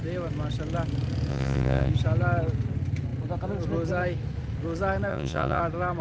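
Men talking, with a steady low engine rumble of street traffic underneath the voices.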